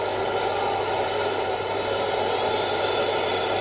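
Steady background noise, a hiss-like haze with a low hum underneath, unchanging throughout and with no speech.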